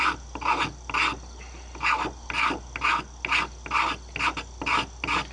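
A knife blade scraping a stick of resin-rich fatwood in short, even strokes, about two a second, shaving off tinder.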